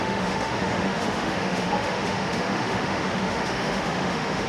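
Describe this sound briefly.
JR electric train running steadily at speed, heard from just behind the front cab: a constant rumble of wheels on rail with a faint steady whine.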